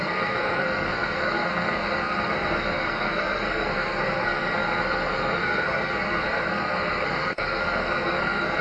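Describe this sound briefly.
Clothes dryer running: a steady whirring machine noise with a hum and a low rumble that swells and fades.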